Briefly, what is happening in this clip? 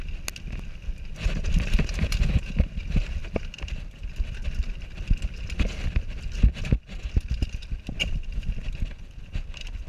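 Downhill mountain bike rattling and clattering over a rough dirt trail, with tyre rumble and wind rush on the bike-mounted camera and a dense run of knocks from the bike over roots and rocks.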